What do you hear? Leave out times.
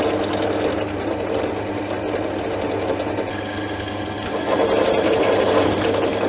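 Benchtop drill press running steadily, drilling a cross hole through a black POM plastic arbor clamped in a machine vise.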